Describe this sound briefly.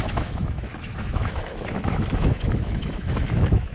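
Wind buffeting the action camera's microphone as a mountain bike speeds downhill, with a steady low rumble of tyres on dirt and rock and frequent sharp knocks as the bike clatters over stones.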